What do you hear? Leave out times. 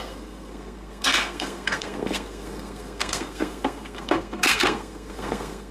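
Irregular clicks and knocks of objects handled on an office desk, about a dozen in all.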